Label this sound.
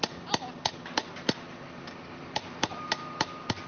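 tapping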